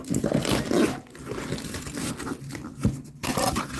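Tape being torn off a cardboard box in several short ripping bursts as the flap is pried open, with crinkling and scraping between them and a sharp knock about three seconds in.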